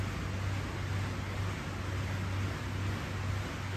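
Air bike's fan wheel whooshing steadily as it is pedalled and pushed hard, with a low hum that swells in a steady rhythm with the strokes.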